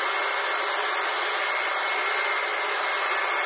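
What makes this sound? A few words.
hedge trimmer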